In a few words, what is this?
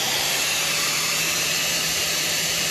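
angle grinder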